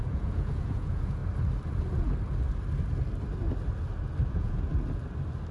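Car driving on a snow-covered, slushy road, heard from inside the cabin: a steady low road noise of snow tyres running through wet snow and slush, under the engine.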